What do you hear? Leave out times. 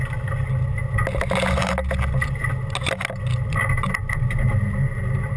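An off-road 4x4's engine running low and steady as it crawls along a rutted dirt trail, heard from inside the doorless cab, with a thin steady whine over the rumble.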